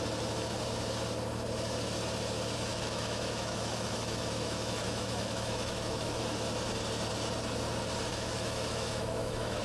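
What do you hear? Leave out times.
Ship's engine and machinery drone: a steady low hum that stays unchanged throughout.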